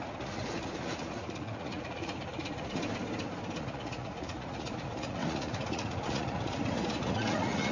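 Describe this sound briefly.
Diesel engine of a heritage mainline diesel locomotive running as the locomotive passes beneath the bridge.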